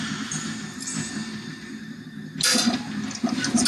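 Flush cutters snipping a component lead off a circuit board once, a sharp snip about two and a half seconds in, against a faint background hiss.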